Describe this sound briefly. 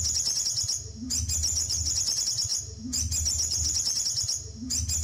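Male olive-backed sunbird singing in a cage.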